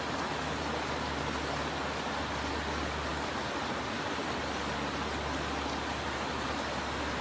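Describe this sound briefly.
Rushing water of a rocky stream cascading over boulders and small falls, a steady rush.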